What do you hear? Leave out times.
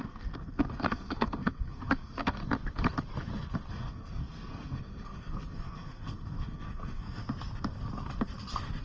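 A horse being ridden, heard through a GoPro carried on the ride: a constant low rumble of movement with many irregular knocks and clatters from hooves and tack.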